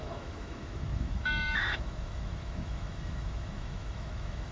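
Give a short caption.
Low steady rumble of a distant rail yard. Three short high-pitched sounds stand out.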